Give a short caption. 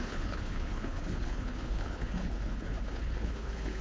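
Wind buffeting the microphone: a steady, uneven low rumble under a hiss.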